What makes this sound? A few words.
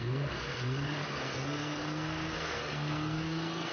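snowcat engine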